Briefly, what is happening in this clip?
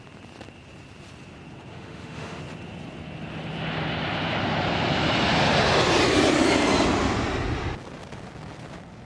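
Military jets taking off in turn.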